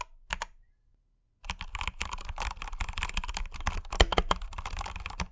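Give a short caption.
Redragon K617 Fizz 60% mechanical keyboard with red switches being pressed.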